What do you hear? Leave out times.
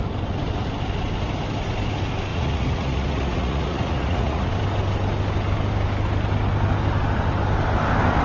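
Road traffic passing on a city street: a steady low hum of vehicle engines and tyres.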